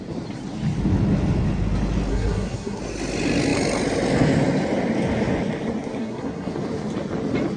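Empty coal hopper cars of a freight train rolling slowly past, a steady rumble of wheels on rail that swells heavier about half a second in.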